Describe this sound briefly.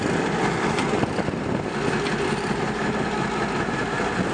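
EMD GR12 diesel-electric locomotive pulling a passenger train away from a station, its engine running under load.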